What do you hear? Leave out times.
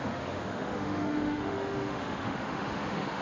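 Steady road traffic noise in a city street, with cars passing.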